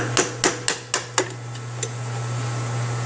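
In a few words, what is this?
metal tapping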